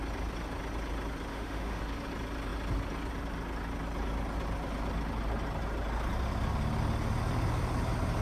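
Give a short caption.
Heavy diesel engine of earth-moving machinery running steadily.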